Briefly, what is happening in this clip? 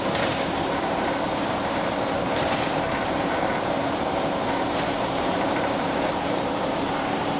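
Inside a moving bus: steady engine and road noise with a low hum, broken by a few short knocks from the cabin.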